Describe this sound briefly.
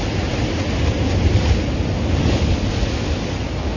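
Sea waves surging and washing against the rocks of a breakwater, with wind buffeting the microphone.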